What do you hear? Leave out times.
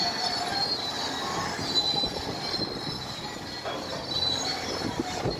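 Large crawler bulldozer on the move, its steel tracks squealing and clanking over the running diesel engine. The high, wavering squeal goes on throughout, with scattered knocks.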